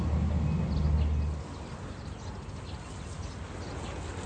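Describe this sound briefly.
Small birds chirping over a steady low outdoor rumble.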